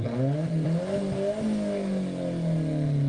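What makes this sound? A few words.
car engine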